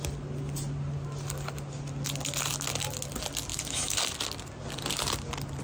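Foil wrapper of a baseball card pack being torn open and crinkled by hand: a run of crackling tears and crinkles starting about two seconds in, loudest near the four-second mark.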